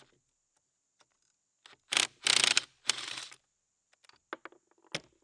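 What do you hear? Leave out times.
Adjustable wrench working nuts on the rusty steel gear housing of an old Manley mechanical floor jack: short metallic clinks and scrapes in scattered clusters, with quiet stretches between.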